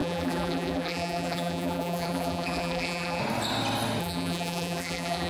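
Sneakers squeaking on the badminton court floor: several short, high squeaks. A sharp racket hit on the shuttlecock comes about four and a half seconds in. Background voices and a steady low hum run beneath.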